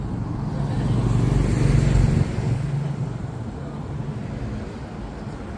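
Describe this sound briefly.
City street traffic: steady road noise.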